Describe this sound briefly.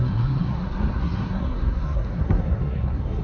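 Steady low rumble of an engine running nearby.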